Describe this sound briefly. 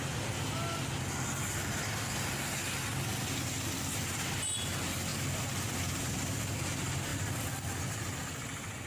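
Tractor engine running steadily under road traffic noise, with motorcycles passing.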